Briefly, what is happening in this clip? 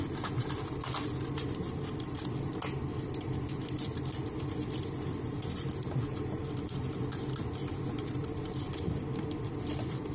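Steel piston ring being worked by hand onto a 1.9 dCi diesel piston: irregular light metallic clicks and ticks as the ring and piston knock together, over a faint steady hum.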